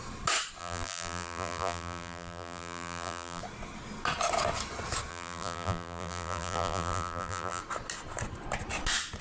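Plastic clips of a Dyson V6 battery pack's case snapping into place as the two halves are pressed shut: a series of sharp clicks, loudest about half a second in and near the end, with lighter plastic ticks and rubbing between.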